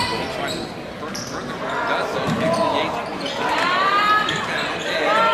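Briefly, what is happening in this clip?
A basketball being dribbled on a hardwood gym floor.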